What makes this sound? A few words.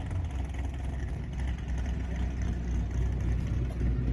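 car engine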